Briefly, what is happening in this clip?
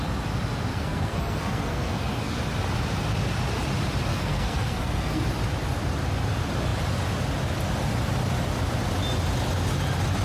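Minibuses and cars driving slowly past.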